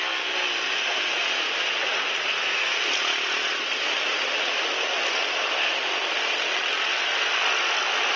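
Pit bike engine running hard at fairly steady revs through a corner, heard from a camera mounted on the bike and covered by a dense rushing noise.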